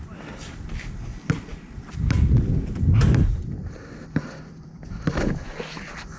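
A basketball thudding sharply on the court three times at uneven gaps, about one and a half, four and a half and five and a half seconds in, with bursts of low rumbling noise between the first two.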